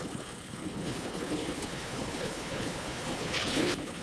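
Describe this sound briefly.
Small electric motor of a homemade cardboard flour mill running steadily after being switched on, driving the grinding wheel through a rubber belt while it grinds grain into flour.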